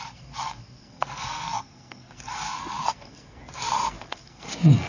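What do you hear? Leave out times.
Rubbing and scraping on wooden flooring as a putty-filled dent is smoothed flat by hand, in faint irregular strokes.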